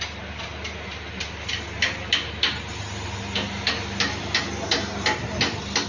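Cylinder boring machine running, boring a Honda CG125's new cylinder sleeve out to the piston's size: a steady low motor hum with sharp ticks, scattered at first and then regular at about three a second from about three and a half seconds in, and a thin high whine coming in about two and a half seconds in.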